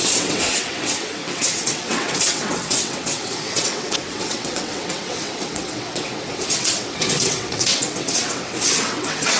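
A knife scraping scales off a hilsa fish in short, irregular scratchy strokes, with a quick run of louder scrapes about three quarters of the way through.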